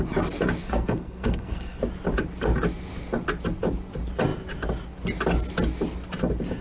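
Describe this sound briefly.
Hand tools and a 2007 Acura brake caliper being worked loose and lifted off the rotor.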